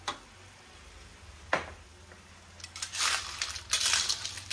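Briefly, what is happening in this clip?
Metal spatula clanking and scraping in a metal wok full of clams in their shells as they are stir-fried. A few separate clanks come first.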